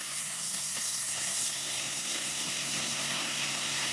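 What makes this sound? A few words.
ground spinner firework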